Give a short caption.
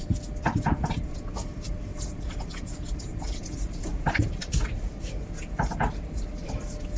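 Raw chicken pieces being handled and turned over on a wooden cutting board.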